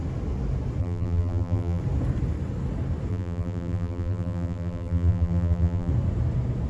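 Steady low rumble of road and engine noise inside a car's cabin while driving at highway speed, swelling slightly past the middle.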